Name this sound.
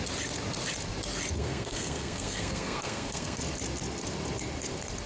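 vegetable peeler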